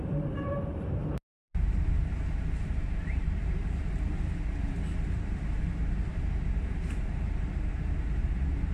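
Steady city street traffic noise at a busy junction, a low rumble of car engines and tyres. Just before it, the sound cuts out briefly about one and a half seconds in.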